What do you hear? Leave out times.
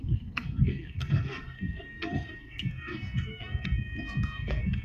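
Close-up chewing of a mouthful of fried onions, egg and steamed bun, with soft smacking clicks.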